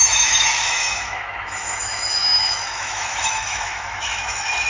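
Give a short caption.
Iowa Scaled Engineering Squealer sound module playing recorded railway wheel squeal as an HO scale freight train rounds a curve, with a steady rushing noise beneath.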